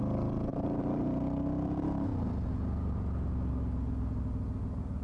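1996 Yamaha Virago XV250's V-twin engine under way, rising in pitch as it pulls for about two seconds. It then drops sharply and runs steadily at a lower pitch.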